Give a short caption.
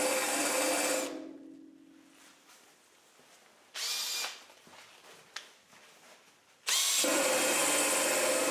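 Cordless drill spinning an 80-grit nylon abrasive wheel against painted sheet steel, grinding paint out of a body-panel crease. It runs in spurts.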